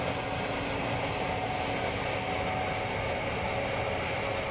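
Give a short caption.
Gleaner S96 combine harvester working through soybeans at a steady pace: an even machine noise with several steady whining tones over it.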